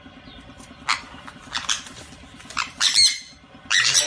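Two sun conures squawking: a few short, shrill single squawks spaced about a second apart, then a rapid flurry of squawks near the end as the two birds scuffle.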